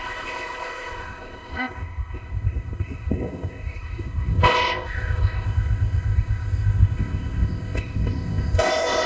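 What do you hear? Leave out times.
Union Pacific SD70 diesel locomotive's air horn sounding for a road crossing.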